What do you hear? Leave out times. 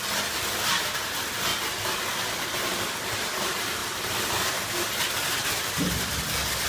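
Shelled-peanut optical color sorter running: a steady machine whir and hiss with a dense patter of rapid clicks as the kernels stream through.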